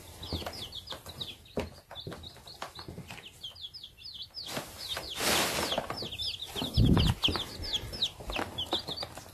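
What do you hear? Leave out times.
Day-old chicks peeping without a break: many short, high, falling cheeps in quick succession. A few louder thumps and rustles come through.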